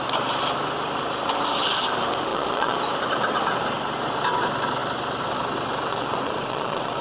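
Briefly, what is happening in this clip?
Open safari jeep's engine running steadily at idle.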